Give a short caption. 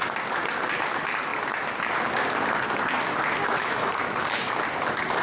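Audience applauding: many hands clapping steadily in a hall.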